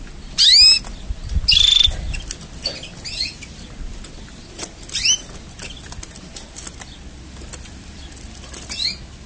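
Canaries calling: short, steeply sweeping chirps at irregular gaps of one to three seconds. The two loudest come about a second and one and a half seconds in.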